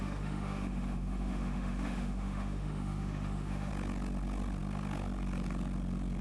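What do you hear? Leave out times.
Large vintage piston aircraft engine running steadily on a test stand, with its propeller turning.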